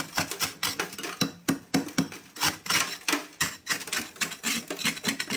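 A metal spoon scraping into thick frost built up inside a freezer, in quick, uneven strokes, about four a second.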